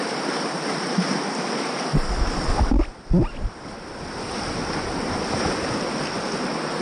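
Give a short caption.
Whitewater rapid rushing and churning in a steady roar, heard from a kayak in the rapid.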